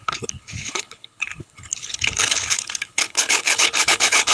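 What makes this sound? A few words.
knife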